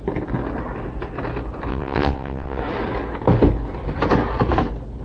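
Cardboard box being opened by hand: the flap and lid lifted, cardboard sliding and scraping against cardboard, with a couple of soft knocks about two and three and a half seconds in.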